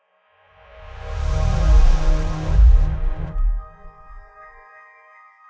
Sound effects > Other
A portal opens depositing a visitor from the future. Or, whatever you're going to use it for, that's good too.